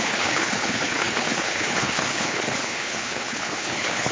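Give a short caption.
Torrential rain pouring onto pavement and flooded street, a dense, steady hiss.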